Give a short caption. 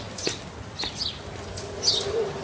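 Birds chirping in a garden: many short, high chirps come in quick runs over a steady background hiss, with a few lower calls among them.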